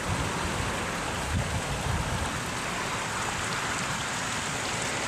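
Steady rushing outdoor background noise, with one soft thump a little over a second in.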